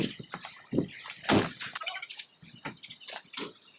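A Sinotruk HOWO mixer truck's cab door shutting with one sharp knock about one and a half seconds in, among lighter scattered clicks.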